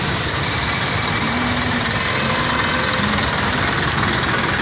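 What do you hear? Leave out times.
Busy street traffic with a steady hum of engines and road noise.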